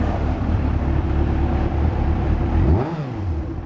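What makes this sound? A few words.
motorcycle engine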